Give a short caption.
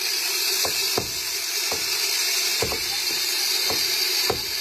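Electric concrete slab cutter with a 14-inch blade, wet-cutting through a concrete roof slab: a steady high grinding hiss.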